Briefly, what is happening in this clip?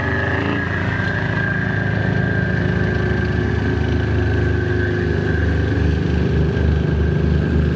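Military armoured vehicles, tracked tanks and wheeled carriers, driving past with their engines running loud and steady under a high whine.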